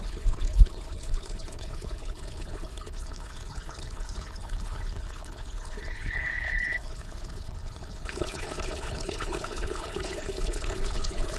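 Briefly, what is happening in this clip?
Frogs calling in a dense, steady chorus over trickling, sloshing water.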